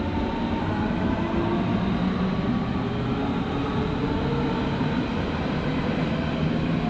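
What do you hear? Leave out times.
Berlin S-Bahn class 481 electric multiple unit passing close by as it pulls out of a station: wheels running on the rails under a whine of several steady tones from the electric drive.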